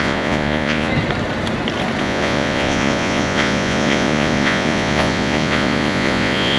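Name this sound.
footsteps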